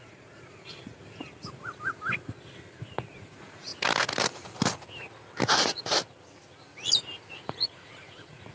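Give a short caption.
Birds chirping outdoors, with a run of about six short rising chirps in quick succession.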